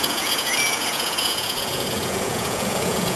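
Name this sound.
model steam train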